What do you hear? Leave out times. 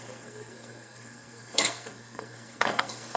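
Cookware at the stove: pans, lids and utensils clanking and knocking a few times.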